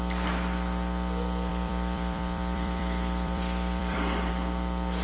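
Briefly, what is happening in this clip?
Steady electrical mains hum with many overtones, running unbroken under the audio feed.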